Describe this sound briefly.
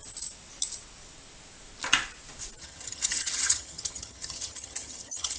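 Small clear plastic zip bags crinkling and rustling in the hands in irregular bursts, as small plastic action-camera mounts are handled. A few light clicks come in between.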